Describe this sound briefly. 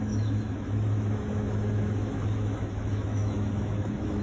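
Funicular car in motion: a steady low mechanical hum from its drive, wavering slightly in level.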